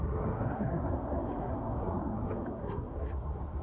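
A steady low rumbling noise, with a few faint clicks in the second half.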